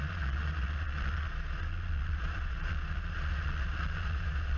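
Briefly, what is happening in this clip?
Super Cub light aircraft in flight: the piston engine and propeller drone steadily with airflow rushing past, heard from the tail.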